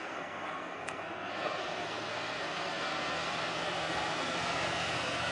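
Steady roar of heavy ocean surf breaking, with a low motor hum that grows louder over the last few seconds.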